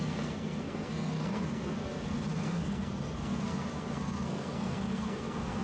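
Twin Mercury Racing 1100 engines of a 46-foot Cigarette powerboat running at speed: a steady drone, with a brief dip and rise in pitch about one and a half seconds in.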